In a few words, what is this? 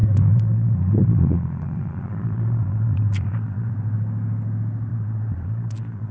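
engine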